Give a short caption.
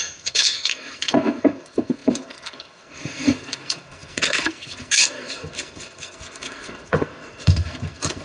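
Irregular metallic clinks, taps and scrapes of copper pipe and a brass fitting being handled and pushed onto a plumbing isolation valve.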